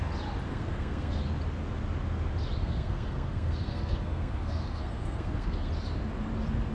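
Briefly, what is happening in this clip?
City street traffic: a steady low rumble of engines and tyres.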